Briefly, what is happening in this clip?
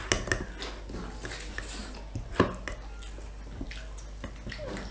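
Scattered light clinks and taps of a spoon against serving bowls and plates during a meal.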